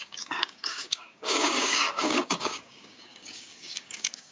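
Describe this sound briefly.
Close-up chewing and wet mouth sounds of a person eating beef bone marrow, with many short smacks and clicks.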